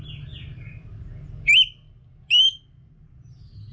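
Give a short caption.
Orange-headed thrush singing.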